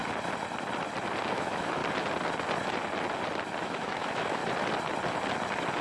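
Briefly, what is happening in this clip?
Helicopter in flight heard from a camera on the airframe: a steady, loud rush of rotor and wind noise that does not change.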